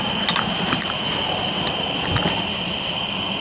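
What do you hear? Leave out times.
Crickets calling in a steady, unbroken high tone.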